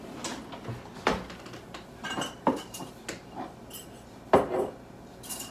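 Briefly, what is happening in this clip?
Metal cutlery and dishes being handled: scattered sharp knocks and clicks.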